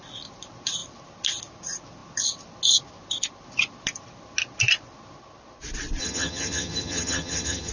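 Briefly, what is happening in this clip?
Close-up handling sounds of makeup being worked by hand: bursts of scraping and rubbing, sharp taps and clicks.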